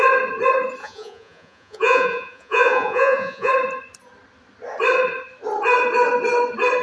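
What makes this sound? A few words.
dog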